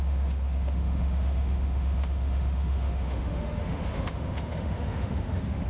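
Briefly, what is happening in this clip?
EMD SD45 diesel-electric locomotive and its 20-cylinder engine moving slowly past at close range.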